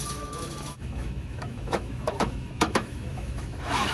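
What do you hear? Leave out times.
Metal cans of coconut cream clinking and knocking against each other and the metal shelf as they are taken down.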